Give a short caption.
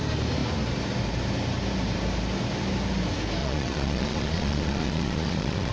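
Inside a 2004 New Flyer D40LF diesel city bus under way: steady engine and road noise.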